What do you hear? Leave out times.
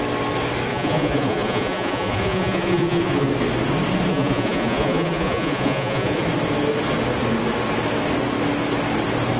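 Large 1:5 scale Vario-Helicopter Bell 430 radio-controlled model helicopter in flight: its rotors and drive make a steady whirring whine. The pitch shifts a little as it manoeuvres.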